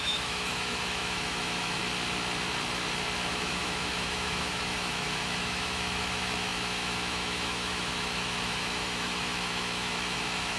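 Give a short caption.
CW-5200 water chiller, the cooling unit for a CO2 laser tube, switching on.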